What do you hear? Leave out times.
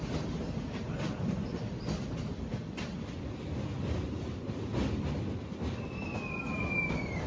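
Passenger train on the metre-gauge Goram Ghat line, heard from the open coach doorway: a steady rumble of wheels on rails with irregular clacks over the rail joints.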